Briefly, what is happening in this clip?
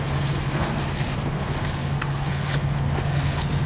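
Wind buffeting the microphone over the rush of a shallow river, with scattered sharp splashes and clicks as anglers in waders move through the water.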